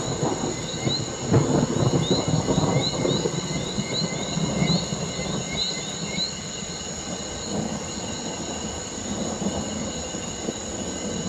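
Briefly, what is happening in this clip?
Rainforest insects keeping up a steady high buzz.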